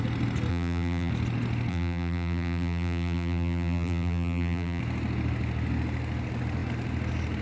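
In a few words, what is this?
boat engine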